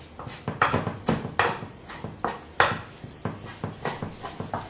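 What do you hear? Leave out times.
Kitchen knife chopping raw salmon on a wooden cutting board: irregular knocks of the blade against the board. There is a single knock early.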